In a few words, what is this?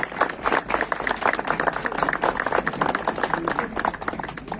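applause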